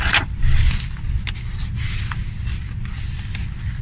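Paper rustling as a page of a handmade paper junk journal is turned, loudest in the first second, followed by soft, scattered handling ticks as a photo card is taken out of the page's pocket. A steady low hum runs underneath.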